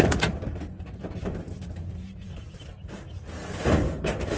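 Corrugated galvanized steel roof sheets rattling and flexing under a person's weight as he shifts and climbs across them, with two louder spells: one just after the start and one about four seconds in.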